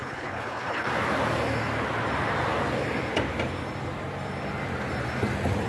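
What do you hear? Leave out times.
A car driving over the railway level crossing and away.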